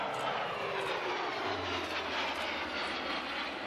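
Kawasaki C-1 jet transport flying past, its twin turbofan engines giving a loud, steady noise whose whine slides down in pitch as it goes by.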